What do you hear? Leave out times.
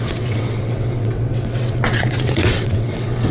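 Penny-sleeved trading cards being slid into rigid plastic toploaders: scattered short plastic clicks and rustles, over a steady low hum.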